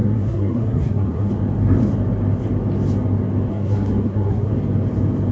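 Steady low background hum, with a few faint soft ticks.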